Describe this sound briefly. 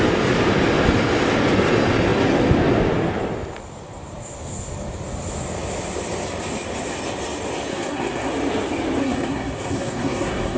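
A long container freight train rolling past close by, with a steady rumble and clatter of wheels on the rails.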